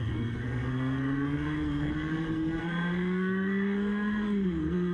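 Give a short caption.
Racing kart's two-stroke engine at full throttle close to the microphone.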